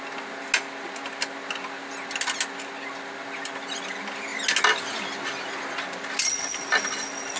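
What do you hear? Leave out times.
Scattered metallic clinks and clanks of hand tools against engine parts, about half a dozen sharp ones.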